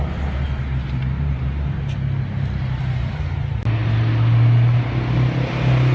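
Steady low rumble of a motor vehicle running, which shifts to a higher, louder hum about three and a half seconds in.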